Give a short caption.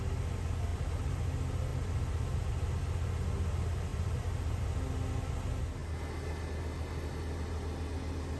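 Heavy diesel farm machinery running with a steady low drone: a tractor powering a grain cart's unloading auger into a grain trailer, and a combine harvesting wheat.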